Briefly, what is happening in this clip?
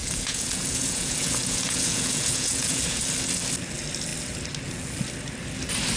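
Ptarmigan meat frying in a pan over an open wood fire.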